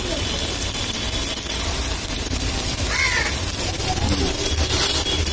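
One short bird call about two and a half seconds in, over a steady low rumble, with faint voices near the end.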